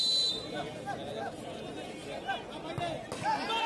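A referee's whistle gives one short blast to signal the penalty kick, over a crowd chattering. About three seconds in comes a sharp thud of the ball being kicked, and near the end the crowd starts shouting.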